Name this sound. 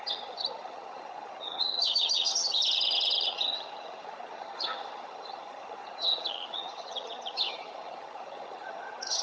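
bird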